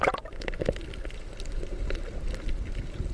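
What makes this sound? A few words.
water bubbles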